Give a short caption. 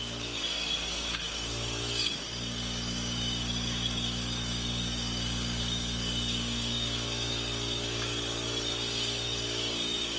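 Bench grinder running steadily with a green silicon-carbide wheel, grinding the carbide tips of 1100-series stump-grinder teeth.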